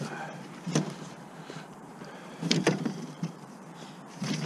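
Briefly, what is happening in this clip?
A landed musky flopping in a landing net on the floor of a fishing boat, giving about four irregular thumps and knocks against the deck.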